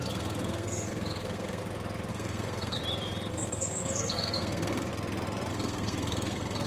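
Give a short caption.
Small electric motor and gears of a battery-powered toy tractor running with a steady hum as it drives over dirt, with birds chirping several times.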